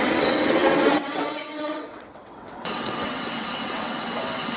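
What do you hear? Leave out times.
Steam-hauled passenger train rolling slowly into the station under braking.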